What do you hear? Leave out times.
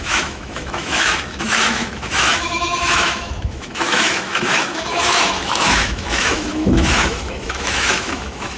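Goats bleating, in a dense run of short calls.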